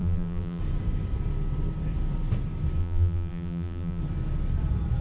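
Low-floor tram running along the street, heard from inside the car: a steady low rumble from the wheels and running gear with a thin steady whine over it.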